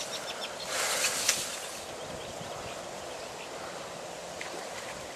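Steady outdoor rustle of wind through reeds and bankside trees, with faint bird chirps in the first second and a half and a sharp click about one and a half seconds in.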